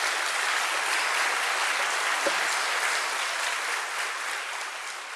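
Audience applauding, a steady dense clapping that thins and fades over the last second or so.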